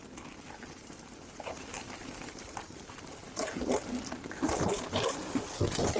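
Mountain bike tyres rolling over dry fallen leaves on a dirt trail: a low steady rolling noise at first, then from about three and a half seconds in a run of louder crunching and rustling with a few thumps as the bike goes down a bumpy, leaf-covered stretch.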